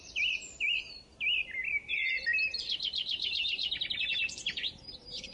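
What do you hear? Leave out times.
Several small songbirds singing at once: overlapping quick chirps and rapid trills, with a fainter, lower call running underneath.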